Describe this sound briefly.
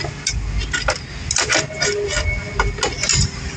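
A handful of faint, irregular light clicks and taps as a printer's formatter board and its cable connectors are handled and fitted into the chassis.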